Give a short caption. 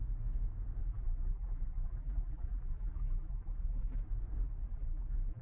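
Tyres of a Tesla Model 3 rolling over a dirt road, heard inside the cabin as a steady low rumble, with no engine sound from the electric car and a few faint ticks.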